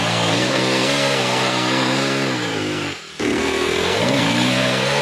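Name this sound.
motorcycle engine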